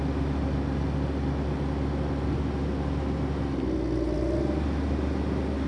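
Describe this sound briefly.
Diesel engine of a Caterpillar Challenger rubber-tracked tractor running steadily.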